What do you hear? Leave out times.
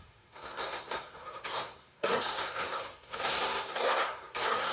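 Kitchen utensils and containers being handled: a series of clinks, knocks and scraping noises.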